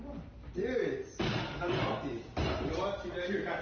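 Two loud thumps about a second apart, like a kitchen door being banged shut, with voices talking around them.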